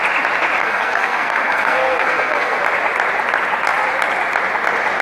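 Steady din of a busy table tennis hall, crossed by a few sharp clicks a second from balls and bats in play.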